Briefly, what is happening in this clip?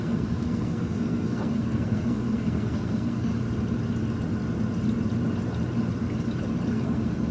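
Reef aquarium water circulating: steady trickling and pouring of water over a constant pump hum.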